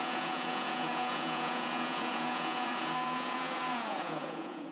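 Electric countertop blender running at full speed, churning a thick papaya milkshake. It is switched off about four seconds in and its whine falls in pitch and fades as the blades wind down.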